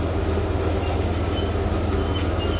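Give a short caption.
Geared DC drive motor of a 1:16-scale RC forklift running steadily, turning the front axle through a GT2 timing belt as the model drives along.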